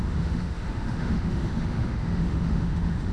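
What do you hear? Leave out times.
Bicycle riding noise: a steady low rumble of wind on the microphone and tyres on the road.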